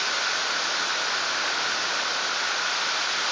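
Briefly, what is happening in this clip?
Zenair 701 light aircraft in cruise flight, heard from inside the cabin: its engine and propeller make a steady, loud drone mixed with the rush of airflow, with a constant high whine running through it.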